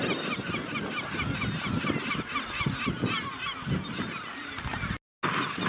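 Magellanic penguins calling: a long braying run of rapid honking notes, several a second, which breaks off in a brief dropout about five seconds in.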